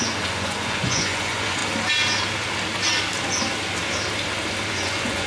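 Flour-coated chicken pieces deep-frying in a pan of hot oil over medium heat: a steady sizzle, with louder crackling pops about two and three seconds in.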